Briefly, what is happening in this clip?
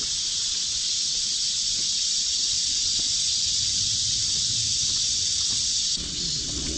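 A dense, steady, high-pitched chorus of summer cicadas in the trees.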